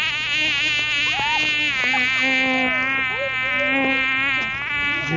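A flying insect buzzing loudly and steadily, its pitch wavering slightly; the buzz starts and stops abruptly.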